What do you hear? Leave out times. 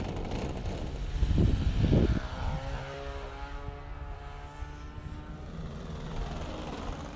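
A U-Can-Do radio-controlled aerobatic plane with an O.S. 15cc engine flying a low pass.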